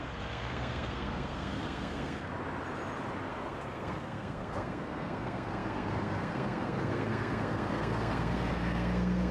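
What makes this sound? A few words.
lorry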